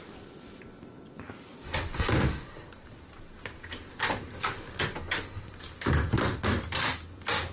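A wooden door thuds about one and a half seconds in, followed by an irregular run of sharp knocks and bangs at a door.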